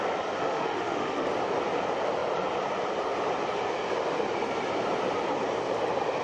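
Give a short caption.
Steam locomotive whistle sounding two blasts.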